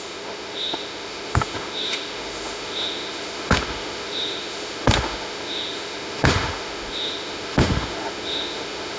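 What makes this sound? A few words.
wood knocking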